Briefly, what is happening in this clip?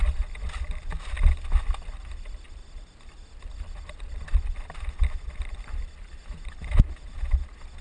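Mountain bike ridden slowly over loose scree and rock steps: irregular deep thumps and rumble from the bike and camera jolting, with sharp knocks and rattles of tyres and frame striking rock and gravel.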